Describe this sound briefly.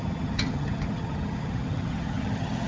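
John Deere 35D compact excavator's diesel engine running steadily while the machine swings its upper structure and boom, with a few light clicks.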